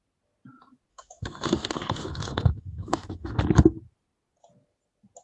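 Crackling, rustling handling noise with sharp clicks, picked up by a video-call participant's microphone as their audio comes on. It lasts about two and a half seconds, starting about one and a half seconds in, with near silence around it.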